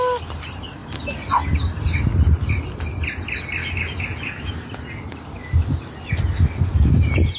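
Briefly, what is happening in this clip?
Garden songbirds chirping and singing.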